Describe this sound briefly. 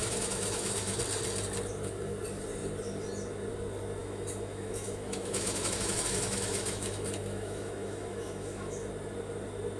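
Sewing machine running continuously as it topstitches fabric.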